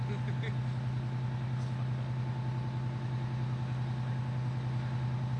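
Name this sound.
vehicle engine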